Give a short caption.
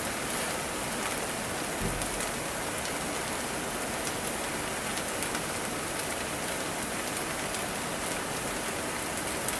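Char koay teow noodles sizzling steadily in a hot Lodge cast iron skillet.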